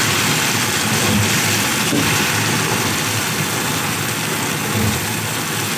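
Boiled black-eyed beans in tomato-onion masala sizzling in a frying pan while a wooden spatula stirs them, a steady hiss with one small knock about two seconds in.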